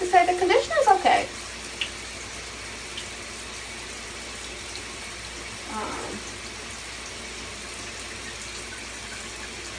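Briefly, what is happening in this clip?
Shower water running steadily in a tiled shower.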